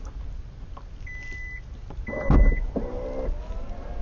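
Hyundai Tucson plug-in hybrid's power liftgate opening: two short warning beeps, a sharp latch click, the loudest sound, then the steady hum of the liftgate motor, rising slightly in pitch as the gate lifts.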